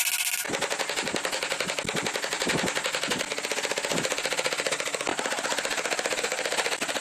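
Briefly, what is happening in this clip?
Hand chisel cutting grooves into a wooden panel: a fast run of crisp clicks and scraping cuts. There are a few louder, hissier stretches.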